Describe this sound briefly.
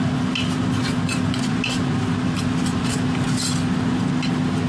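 Kitchen utensils clicking and clinking against dishes.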